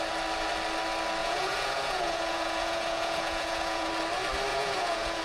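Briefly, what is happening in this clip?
Battery-operated 1988 Cheng Ching Toys Jumbo Jet CS-74 toy airliner running its motor and gear mechanism.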